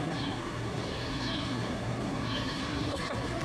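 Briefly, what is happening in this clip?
A small bird chirping outdoors.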